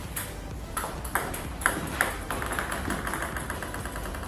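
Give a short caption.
Celluloid-style plastic table tennis balls clicking sharply in quick, irregular clusters as a coach serves them one after another: the racket strikes each ball and it bounces on the table.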